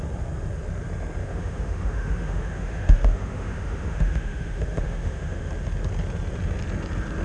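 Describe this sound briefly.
HO-scale model train rolling along the track, carrying the camera.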